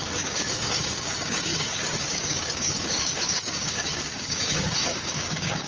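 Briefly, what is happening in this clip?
Self-shielded flux-cored arc welding with 5/64-inch Lincoln NR-305 wire.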